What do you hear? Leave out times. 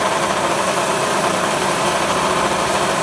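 Abrasive chop saw with a 14-inch metal-cutting wheel grinding through a metal bar, a loud, steady hiss and grind.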